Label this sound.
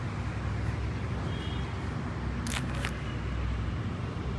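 outdoor ambience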